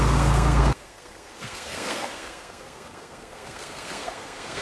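A boat's engine running with a steady low drone under wind noise, cut off abruptly about a second in. It gives way to the softer wash of ocean waves, swelling and fading a few times.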